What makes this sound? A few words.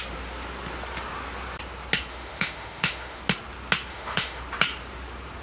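machete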